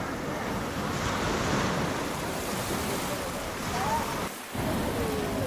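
Sea waves washing onto the shore, with wind on the microphone and faint voices of people on the beach. The noise drops away for a moment about four seconds in.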